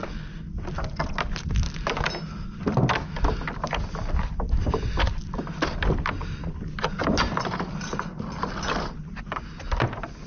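Irregular knocks and clicks of footsteps on loose wooden roof boards, over a low steady rumble.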